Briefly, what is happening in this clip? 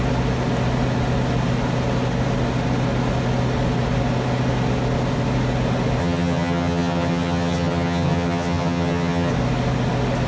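Spirit box radio static: a steady hiss over a low hum.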